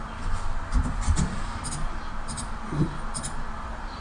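Light, scattered clicks of a computer keyboard and mouse, about half a dozen keystrokes and clicks spread over a few seconds.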